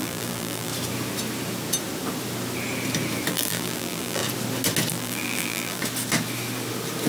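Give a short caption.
Kitchen knife filleting a small bluegill on a plastic cutting board: scattered clicks and taps of the blade against the board and fish.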